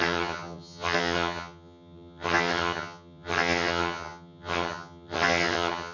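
Food processor pulsed six or seven times in quick succession, its blade chopping cooked chicken into shreds. Each pulse starts suddenly and fades out within about a second, about one a second.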